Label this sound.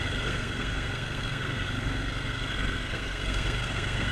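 ATV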